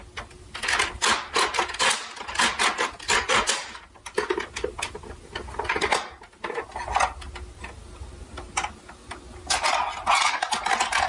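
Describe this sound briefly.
Plastic toy fire engine and small diecast cars being handled in a cardboard box: irregular clicks, knocks and clatter of plastic and metal, with rustling of the box and its packing.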